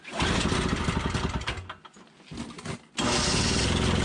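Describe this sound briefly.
Tecumseh 5 hp engine on a Craftsman single-stage snowblower being cranked by its electric starter in two short bursts.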